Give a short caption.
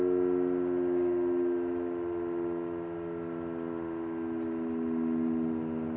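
H.O.R. Siro-Drone fire siren sounding a low chord of several tones that waver slightly in pitch.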